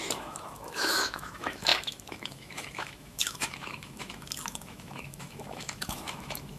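Close-miked chewing of a soft steamed meat dumpling (manti), with scattered wet mouth clicks and smacks, a little louder about half a second in.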